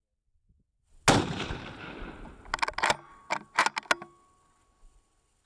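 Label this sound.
rifle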